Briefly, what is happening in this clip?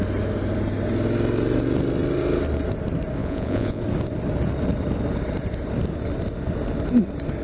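Honda NC750X motorcycle's parallel-twin engine running while riding, under steady road noise.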